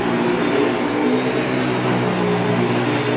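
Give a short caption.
Beam 287S central vacuum with an electric powerhead running on carpet: a loud steady motor hum over the rush of suction.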